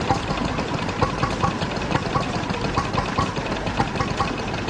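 Vintage stationary engine running slowly, with sharp knocks coming at uneven intervals over a steady mechanical clatter.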